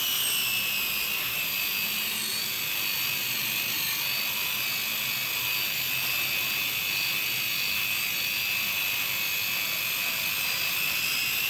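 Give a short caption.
Electric rotary polisher running steadily with a high whine, its foam pad buffing rubbing compound into a car's painted bumper to take off paint transferred from a scrape.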